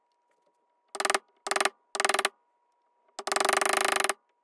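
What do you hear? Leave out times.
Wood chisel paring splintered wood from painted door trim by hand.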